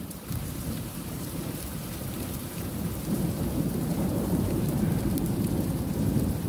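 Thunder rumbling through steady rain; the rumble swells louder about three seconds in.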